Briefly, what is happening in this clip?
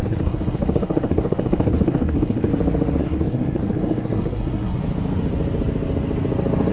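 Steady road traffic.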